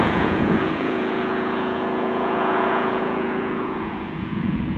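Pagani Huayra's twin-turbo V12 driving away, loudest at the start, then a steady engine note that fades about four seconds in.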